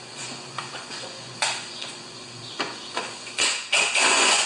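Cordless drill-driver running in short bursts in the last second and a half, after a few faint clicks, backing out the bolts that hold the top cover on a Briggs & Stratton Quantum lawnmower engine.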